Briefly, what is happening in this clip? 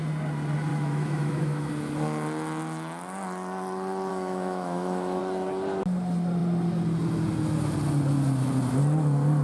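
Škoda rally cars, a Felicia and older Škoda 120-series saloons, driven hard past one after another: engines revving, their pitch climbing and dropping with each gear change. The engine sound changes abruptly several times as one car gives way to the next.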